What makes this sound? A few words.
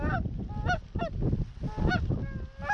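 goose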